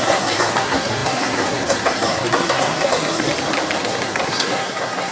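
Metro escalator running, its moving steps and mechanism clattering rapidly, with the rattle easing off about four seconds in.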